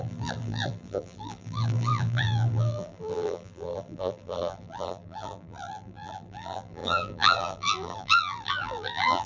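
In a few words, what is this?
puppy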